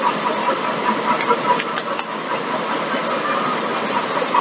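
Steady background hiss, with a few short clicks and rustles about two seconds in from a brass ball valve's packaging being handled as it is taken out of its box.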